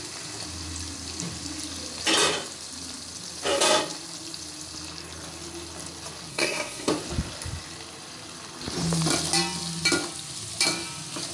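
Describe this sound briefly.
Chopped shallots sizzling as they fry in oil in a stainless steel pot, with a metal spoon stirring and clinking against the pot in quick, irregular strokes.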